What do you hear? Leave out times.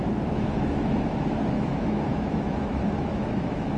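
Stockholm Metro C6 subway car running at speed, heard from inside the car: a steady rumble of wheels on rail.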